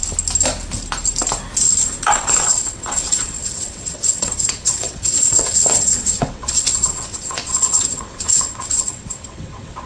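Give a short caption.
A Ragdoll kitten playing on a laminate floor: irregular light clicks and taps of its paws and claws on the boards as it scrambles and pounces on a feather wand toy.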